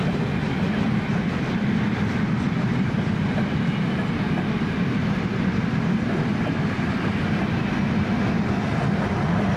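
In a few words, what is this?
steam train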